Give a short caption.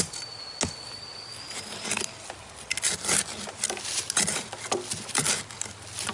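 Bamboo being worked by hand.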